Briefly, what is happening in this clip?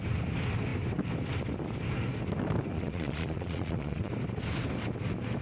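A moving bus heard from inside: a steady rumble of engine and road, with wind buffeting the microphone through the open window.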